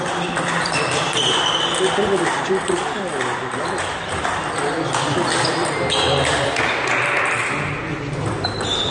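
Background chatter of voices in a large sports hall, with scattered faint clicks of table tennis balls on bats and tables.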